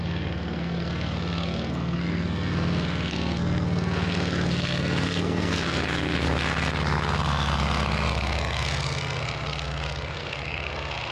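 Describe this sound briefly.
Twin radial engines of an Avro Anson Mk.1 droning with propeller noise through a low flying display pass.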